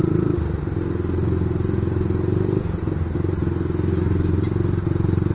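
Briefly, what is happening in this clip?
Motorcycle engine running steadily while riding, a continuous low drone with only small rises and dips in engine speed.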